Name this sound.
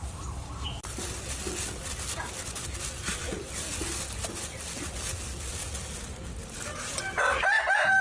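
rooster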